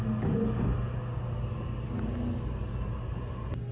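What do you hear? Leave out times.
Narita Express E259-series train running slowly into a station platform, heard inside the car: a steady low hum over a rumble from the running gear.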